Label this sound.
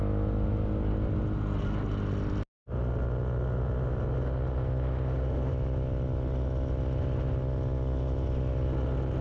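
scooter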